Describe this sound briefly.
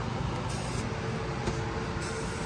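Aerosol spray can of SEM Color Coat paint hissing steadily in a long continuous spray, laying a tan coat over white primer.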